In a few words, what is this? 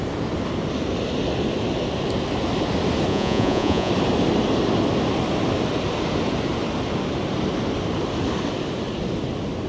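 ocean waves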